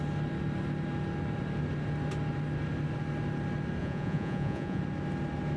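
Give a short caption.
Cabin noise of an Airbus A350-900 during the climb: a steady roar of its Rolls-Royce Trent XWB engines and rushing air, with a constant hum and whine that hold one pitch throughout.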